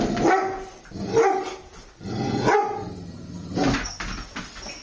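Dog barking: four loud barks, a little over a second apart, as it picks on a cat.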